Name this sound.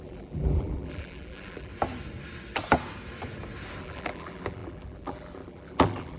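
wire connector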